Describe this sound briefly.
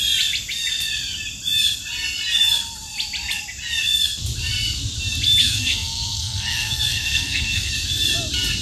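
Woodland birds singing, many short high chirps and trills overlapping.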